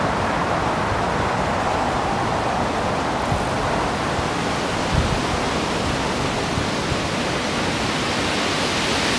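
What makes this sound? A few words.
rushing noise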